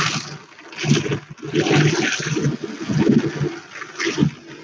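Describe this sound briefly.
Louet Classic hand-cranked drum carder turning while wool fibre is fed onto its drum.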